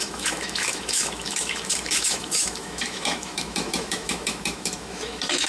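Metal spoon stirring thick tomato soup in a pan, clinking and scraping against the dish several times a second, with a louder run of clinks near the end.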